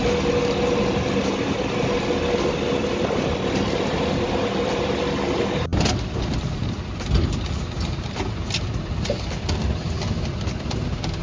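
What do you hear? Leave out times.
Engine and road noise heard from inside a moving vehicle's cab, with a steady engine drone.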